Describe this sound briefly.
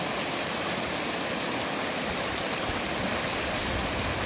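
Fast, shallow mountain stream rushing over rocks.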